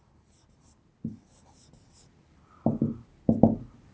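Pen writing by hand on a board: a few short strokes, one about a second in and a quick run of them in the last second and a half.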